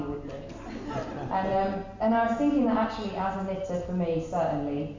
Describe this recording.
For Shetland Wool Week this year, I decided that I needed to launch a new sound piece. The piece is called Knitting Pundits, and involves myself and my wondrous comrade Louise Scollay (AKA Knit British) commentating on the technical skillz of knitters in the manner of football pundits. We wrote out a script which included a lot of word play around foot-work (football) and sock construction (knitting) and also involving superb puns involving substitutions (as in when you run out of yarn) and so on. We read out our entertaining script and then explained that to really bring the concept alive, we needed some sounds from the audience - the sense of an engaged stadium of knitters, following the play with rapt attention. To collect their responses and to create this soundscape, I read out scenarios in knitting which I then correlated to football. An offside situation; a knitting foul; a goal; winning the match; and making it to the wool cup.